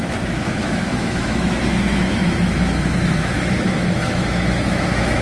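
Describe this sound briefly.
Passenger rail cars rolling slowly past: a steady rumble of wheels on the rails.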